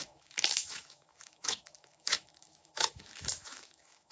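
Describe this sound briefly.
Glossy slime being stretched, squeezed and kneaded by hand, giving irregular sharp wet clicks and pops.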